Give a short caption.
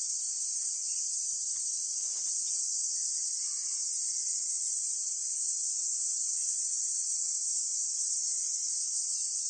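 Steady, high-pitched insect chorus, an even shrill buzz, with a few faint short calls now and then.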